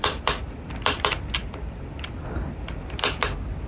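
Keys on a handheld's keyboard of bare tactile push-button switches, with no keycaps fitted, being pressed one at a time: a scattered run of sharp clicks, several in quick pairs.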